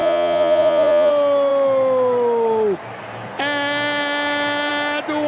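Brazilian football TV commentator's drawn-out goal cry: one long held shout of "Gol" that sags in pitch and ends about three seconds in. After a breath comes a second long held shout, breaking into excited speech near the end.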